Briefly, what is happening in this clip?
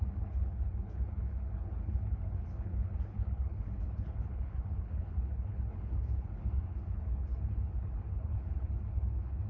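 Steady low rumble of wind and machinery at sea, with the drone of a search-and-rescue helicopter hovering off a container ship.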